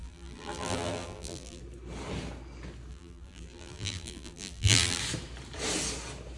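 Hands squeezing and raking through crushed pasted chalk powder and crumbs, giving crunchy, crispy scrunching strokes. There are about five strokes, and the loudest comes about four and a half seconds in.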